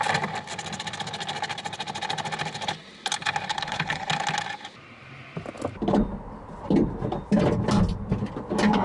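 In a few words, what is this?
window regulator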